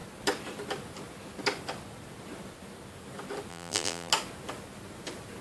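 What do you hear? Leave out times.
Irregular small clicks and taps of a hook tool and stretched rubber bands against the plastic pegs of a Wonder Loom as bands are lifted and looped, coming in uneven clusters with short pauses over a faint hiss.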